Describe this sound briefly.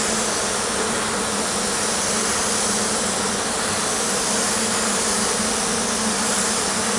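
Gravity-feed paint spray gun hissing steadily as compressed air atomises paint, over a constant buzzing hum.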